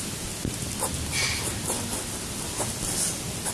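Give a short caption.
A pen writing on a paper planner page: faint, short scratching strokes as words are handwritten.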